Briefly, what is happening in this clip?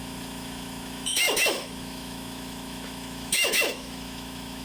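Pneumatic air drill run in short bursts as it bores hole after hole through a thin metal sheet.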